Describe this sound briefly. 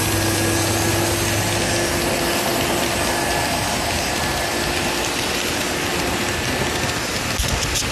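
Model diesel locomotive's sound running as the train moves along the layout.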